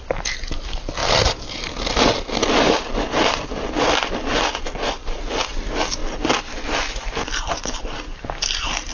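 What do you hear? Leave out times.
A person biting and chewing dense reshaped purple ice coated in milk powder, close to the microphone: a continuous run of crisp crunches.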